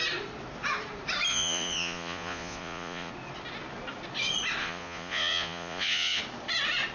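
Gulls calling: a string of short cries about one a second, with one longer drawn-out call about one and a half seconds in and several cries overlapping near the end.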